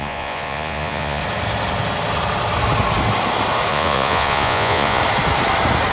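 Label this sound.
truck engine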